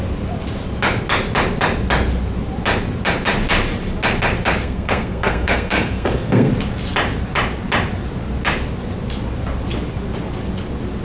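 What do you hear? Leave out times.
Chalk tapping and scratching on a chalkboard as a chemical structure is written.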